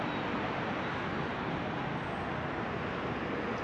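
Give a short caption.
Steady roar of city road traffic, an even wash of vehicle and tyre noise with no single engine standing out.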